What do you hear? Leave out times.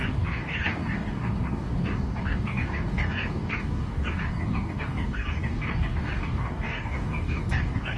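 Songbirds chirping and singing continuously, many short rapid calls, over a steady low rumble.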